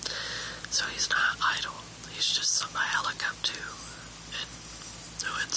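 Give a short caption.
Soft whispered speech running on with short pauses, over a faint steady low hum.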